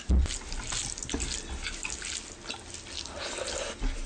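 Fingers mixing rice with chicken curry gravy on a plate by hand, making many small wet, sticky squelches and clicks. A loud low thump comes about a third of a second in.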